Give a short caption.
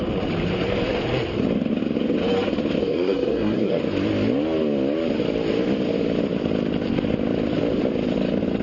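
KTM 200 EXC two-stroke single-cylinder engine running under a rider, its pitch rising and falling over and over as it revs up and eases off through the gears.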